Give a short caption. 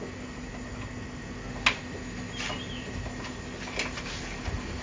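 A few light, scattered clicks and taps of handling in a car's engine bay.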